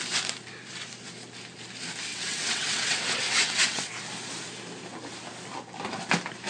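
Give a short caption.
Paper sterile drape crinkling and rustling as it is folded and gathered up by gloved hands, in uneven spells of crackle.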